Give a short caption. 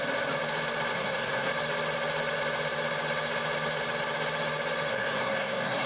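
Servo-driven 4th-axis spindle on a CNC mini mill running at speed while a fixed drill spot- and peck-drills a through hole in the spinning aluminium part: a steady machine whine made of several tones at once.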